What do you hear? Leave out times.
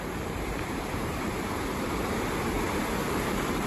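Creek in flood: fast, muddy floodwater rushing past a footbridge in a steady wash of noise that grows slightly louder.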